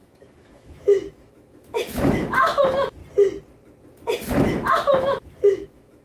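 Rhythmic sounds from a person swinging on suspension-trainer straps: a short sound followed by a louder burst with each swing, about every two and a half seconds, three times.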